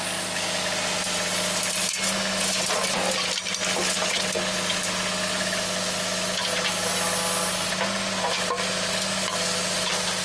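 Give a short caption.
Steady hum of engines running, from a mini excavator and a small-engined powered wheelbarrow dumper.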